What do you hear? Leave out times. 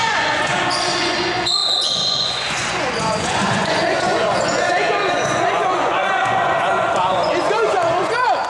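Basketball game in a reverberant gym: the ball bouncing on the hardwood, short sneaker squeaks, and players shouting to each other.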